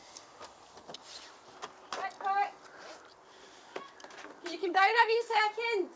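Voices at a doorway: a short burst of speech about one and a half seconds in, then a loud, high-pitched voice calling out over the last second or so. A few faint taps come before it.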